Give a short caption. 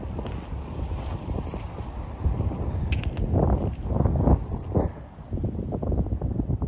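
Wind buffeting a phone microphone, with footsteps crunching and clicking on shingle.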